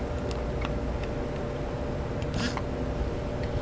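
A few faint, short clicks of a Flipper Zero's directional-pad buttons being pressed, over a faint steady hum.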